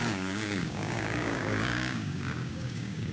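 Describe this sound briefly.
Motocross bikes' engines revving up and falling back over and over as they ride the dirt track, more than one bike at a time.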